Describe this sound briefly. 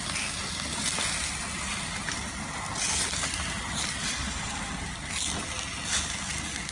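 Meat sizzling on spit skewers over hot charcoal, with fat dripping onto the coals and irregular crackles and pops. A faint steady high tone runs underneath.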